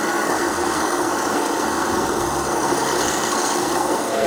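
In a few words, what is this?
blender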